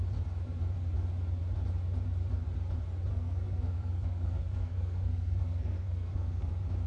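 Steady low rumble of an idling truck engine, heard from inside the cab.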